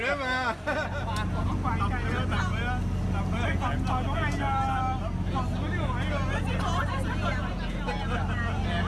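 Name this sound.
boat engine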